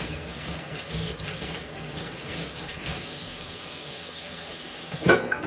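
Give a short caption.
Water running from a tap into a sink, with dishes and cutlery clinking.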